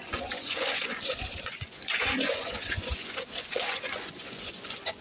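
Hands crushing and crumbling a lump of damp sand cement over a clay pot: a close, gritty crackling of many small irregular crunches, with crumbs pattering down, busiest in the middle of the stretch.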